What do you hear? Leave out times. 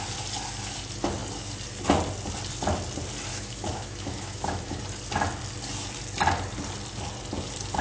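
Wooden spatula stirring and scraping a thick tomato masala around a nonstick frying pan as it sizzles in the oil.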